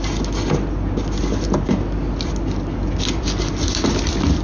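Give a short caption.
Half-baked dog biscuits being flipped over by hand on a baking-paper-lined tray: the baking paper rustles and crinkles, with scattered light clicks and taps as the biscuits are picked up and set back down.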